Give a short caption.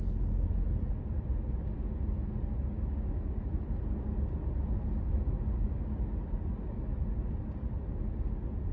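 A car driving.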